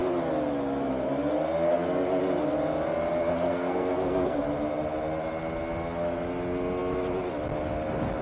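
KTM Duke 200 single-cylinder engine under hard acceleration in a roll-on race. Its pitch drops at a gear change about a second in, then climbs steadily for several seconds, over wind rush on the helmet microphone.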